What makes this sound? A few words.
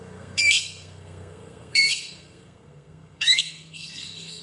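lovebird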